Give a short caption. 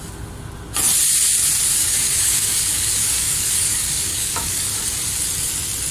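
Dosa cooking on a hot iron tawa.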